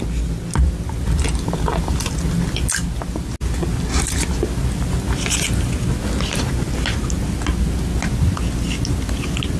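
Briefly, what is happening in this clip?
Close-up handling of a plastic yogurt cup and spoon: the spoon scrapes and taps inside the cup, and the cup crinkles.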